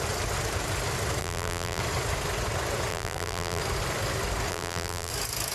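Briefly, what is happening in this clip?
Vintage farm tractor engines idling: a steady, loud mix of several running at once.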